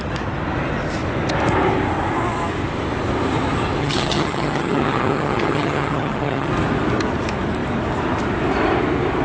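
Steady low rumble of outdoor background noise, with faint voices of players in the distance.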